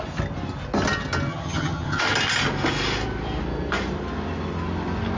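Metal pots, pans and utensils knocking and clinking as they are handled and set down in a dish rack: a few knocks about a second in, a cluster around two seconds, and another near four seconds.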